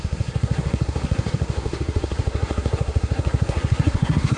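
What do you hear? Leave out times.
Kawasaki KLX250S dual-sport dirt bike engine, a single-cylinder four-stroke through an FMF Q4 exhaust, descending a steep hill.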